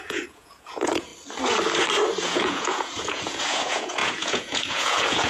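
Rustling and handling noise close to a phone's microphone, with scattered clicks and knocks.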